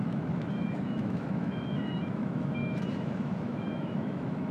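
A vehicle's reversing alarm beeps about once a second with a high two-note tone, over a steady low rumble.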